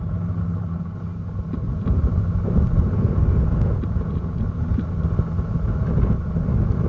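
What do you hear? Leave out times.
Cat 160H motor grader's diesel engine running steadily as the grader works the dirt, a low, even hum.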